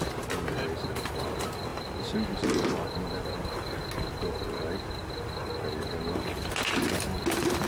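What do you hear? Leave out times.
Armoured sparring.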